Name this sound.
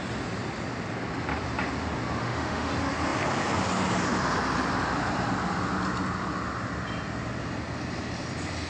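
jet airliner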